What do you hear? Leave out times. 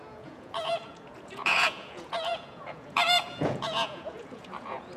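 A flock of flamingos calling with short, goose-like honks, several in quick succession.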